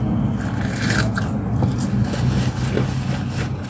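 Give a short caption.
Chewing a mouthful of hamburger close to the microphone.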